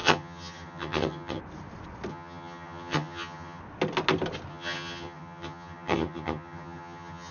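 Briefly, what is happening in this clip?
A hand tool clicking and knocking against a failed bonnet-catch rivet and the metal slam panel of a Mk2 Golf.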